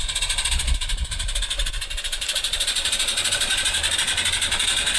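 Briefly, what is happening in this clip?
Multirotor camera drone whirring steadily, its propeller pitch rising and falling slightly, with an uneven low rumble underneath.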